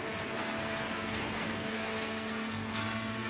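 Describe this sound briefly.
Fully automatic horizontal hydraulic baler for waste cardboard running: a steady machine noise with several steady hums.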